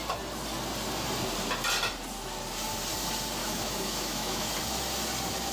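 A metal spoon clinks and scrapes as ginger-garlic paste is pushed off a plate into a wok of frying onions, with a cluster of loud knocks about one and a half seconds in. After that, a wooden spatula stirs in the pan over a steady sizzle of oil.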